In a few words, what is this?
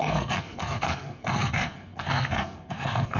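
dog panting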